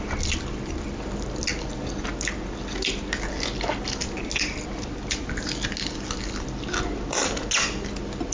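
Eating by hand: fingers squishing rice and mutton curry together on a plate, with short wet mouth smacks and chewing clicks scattered throughout. Two louder smacks come close together near the end as a handful goes into the mouth.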